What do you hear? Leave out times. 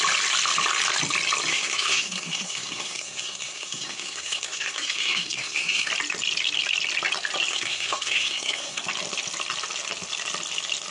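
Batter-coated pumpkin flower fritters deep-frying in mustard oil in a kadai: a loud, steady sizzle and crackle, with a wooden spatula scraping as they are turned.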